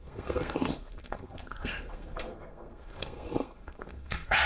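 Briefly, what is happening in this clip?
Close-miked eating sounds: chewing singju, a Manipuri salad, with wet mouth clicks and smacks.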